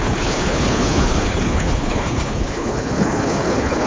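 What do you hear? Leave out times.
Ocean surf washing up a sandy beach, with wind buffeting the microphone.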